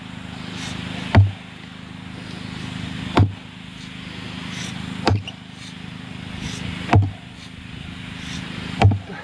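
Sledgehammer pounding a wooden fence post down into wet clay: five heavy blows about two seconds apart.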